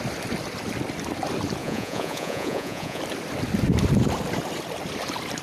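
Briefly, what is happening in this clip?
Wind and sea noise on a small open boat, with wind buffeting the microphone.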